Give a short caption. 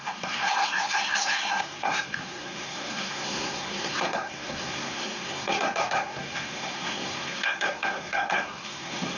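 Wooden spatula stirring and scraping against a ceramic-coated frying pan in irregular spells, over a steady low sizzle of chopped garlic heating in oil.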